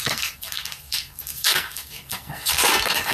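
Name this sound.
card pack wrapper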